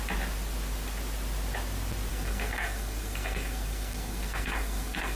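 Computer keyboard keys clicking as a filename is typed: scattered single keystrokes, a few at a time with pauses between, over a faint steady hum.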